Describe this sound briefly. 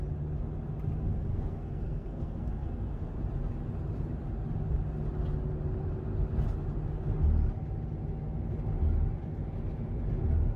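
Steady low rumble of engine and tyre noise inside a moving road vehicle, with a few held engine hum tones that shift in pitch now and then.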